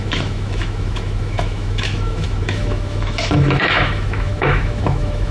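A deck of tarot cards being shuffled by hand: a run of short, irregular card flicks, with a louder rustle of cards about three and a half seconds in.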